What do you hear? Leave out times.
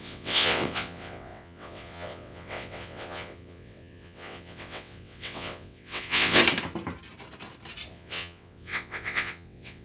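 Metal tools and rusty bicycle parts clinking, scraping and knocking as an old steel bicycle is taken apart. The clinks come on and off, with a few louder clanks along the way.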